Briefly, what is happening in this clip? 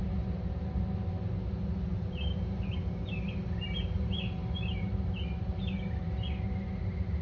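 A nearby machine humming steadily and low, with faint steady tones above the hum and no break or change.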